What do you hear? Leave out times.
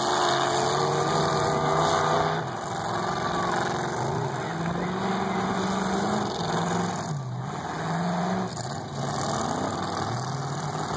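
Several demolition derby cars' engines revving hard and easing off again and again as the cars accelerate, back up and ram each other on a dirt track.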